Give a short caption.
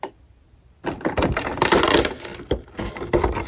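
Small cardboard toy boxes and plastic packaging being handled and opened by hand.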